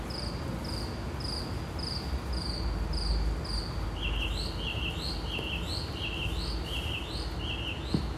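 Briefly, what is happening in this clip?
A songbird singing outdoors.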